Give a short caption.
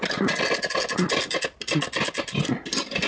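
Hand socket ratchet clicking in quick runs, tightening the nuts that bolt the halves of a two-piece ATV rim together, with short pauses between runs.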